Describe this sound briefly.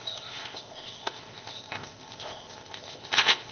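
Nikon D850 camera shutter firing in short bursts of rapid clicks.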